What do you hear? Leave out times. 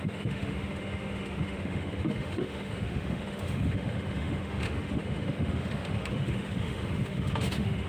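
A fishing boat's engine running steadily, with wind gusting against the microphone.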